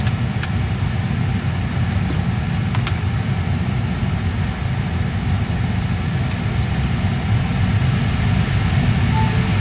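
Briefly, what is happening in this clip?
Low, uneven rumble of wind buffeting the microphone.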